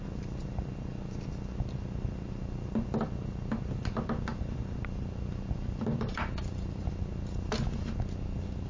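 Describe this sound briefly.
A cat batting at a feather wand toy around rattan furniture.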